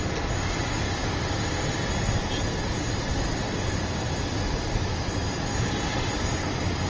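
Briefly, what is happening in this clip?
Steady whine and rushing noise of a parked jet airliner's turbine running on the apron, with a low rumble underneath and no change in pitch.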